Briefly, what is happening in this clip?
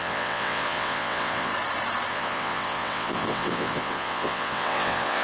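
Kubota ER470 combine harvester's diesel engine running loudly.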